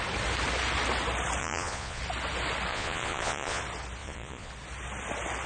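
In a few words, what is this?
waves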